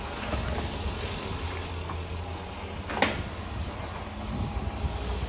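Cat excavator's diesel engine running steadily, with scattered clunks of concrete rubble and one sharp knock about three seconds in.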